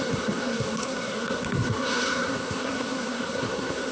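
Honeybees buzzing steadily in the air around open hives, bees just shaken out of a queenless nucleus. A couple of faint clicks come about one and a half seconds in.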